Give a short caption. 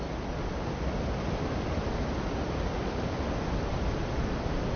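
Steady rush of water tumbling over a small stone weir into a woodland stream.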